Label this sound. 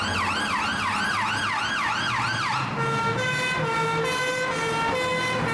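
fire engine siren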